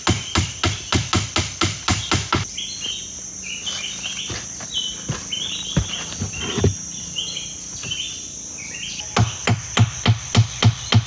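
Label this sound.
wood chopping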